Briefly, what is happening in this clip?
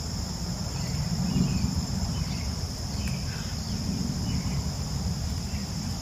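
Steady high-pitched chorus of insects, likely crickets, over a low rumble.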